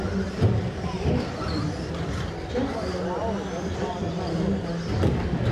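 Radio-controlled stock trucks running on an indoor track, with people talking in the background. Two sharp knocks, about half a second in and near the end.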